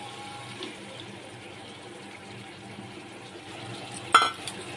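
Wet poppy-seed paste pouring from a steel bowl into a wok of frying spice paste, a steady wet hiss. About four seconds in, a metal spatula strikes the wok once with a sharp clank.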